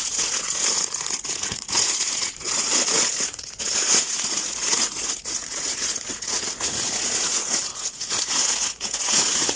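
Clear plastic wrapping crinkling and rustling continuously as hands pull it apart and unwrap a small boxed-in figure.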